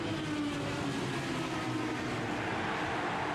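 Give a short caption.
Race car engine sound, revving up in repeated rising sweeps as it climbs through the gears, one run after another.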